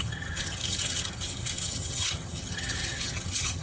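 Dry shed snake skin crinkling and tearing faintly as fingers pull it apart, with one sharp crackle about two seconds in.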